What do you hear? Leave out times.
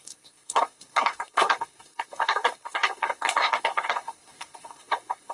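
Quick, irregular clicking and rattling of a smart lock cylinder's plastic battery-holder heads and brass cylinder as they are handled and fitted together.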